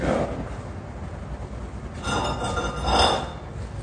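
A light clink of hard objects with a brief ringing, a little over two seconds in, over low room noise.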